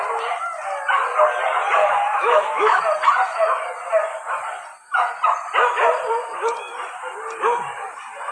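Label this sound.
dog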